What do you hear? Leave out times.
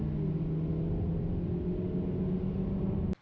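Two turbocharged 2.0-litre four-cylinder cars, a Ford Focus ST and a Honda Accord Sport 2.0T, on a drag run.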